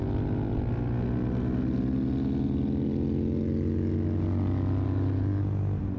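Honda CRF450L single-cylinder engine with a full Yoshimura RS4 exhaust running at a steady cruise, heard from on the bike, with a Harley-Davidson cruiser's engine alongside as it is overtaken about three and a half seconds in.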